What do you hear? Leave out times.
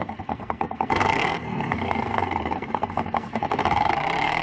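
Kawasaki EX-4 parallel-twin motorcycle engine idling steadily through its twin exhausts.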